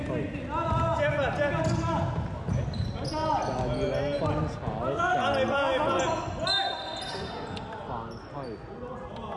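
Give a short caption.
Basketball game in a large echoing gym: a ball bouncing on the hardwood floor, with players' voices calling out during play.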